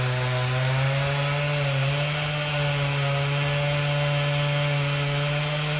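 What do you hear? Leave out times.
Chainsaw running at high speed with a steady buzzing engine note.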